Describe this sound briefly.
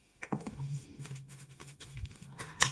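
Kitchen handling sounds: scattered clicks and knocks of a knife and spoon against an enamel baking dish as ingredients are added and spread.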